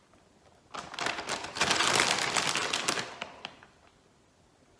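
Plastic bag of shredded mozzarella crinkling and rustling as a handful of cheese is pulled out of it. The crackly rustle starts about a second in and lasts two to three seconds.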